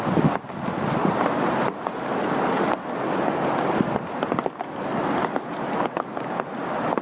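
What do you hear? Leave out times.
Steady rain falling on trees and garden foliage.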